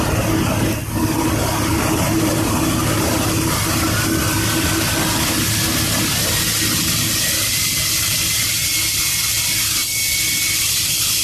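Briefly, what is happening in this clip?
Steady rushing hiss of air from a pressure test rig loading a glass balustrade panel, over a low hum.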